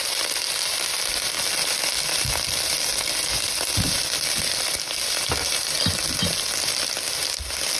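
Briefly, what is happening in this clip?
Asparagus sizzling in hot oil in a deep stainless steel pan, stirred with a wooden spoon that knocks against the pan a few times.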